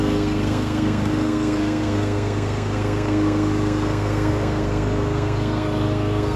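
Lawn mower engine running steadily at constant speed.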